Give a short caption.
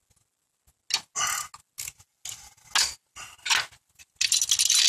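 Metal-on-metal handling at an engine pulley.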